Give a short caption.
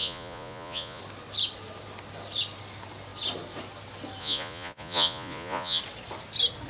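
Cleaver knocking on a wooden cutting board as garlic cloves are cut and chopped: sharp, irregular knocks, sometimes in quick runs.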